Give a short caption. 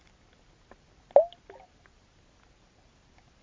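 Underwater sound of groundbait grains (corn, hemp, wheat) sinking through the water: a patter of faint ticks.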